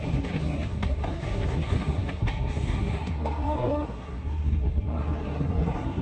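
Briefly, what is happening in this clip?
Passenger train coaches rolling over the tracks, heard from an open coach door: steady rumble with wheels clacking over rail joints and points.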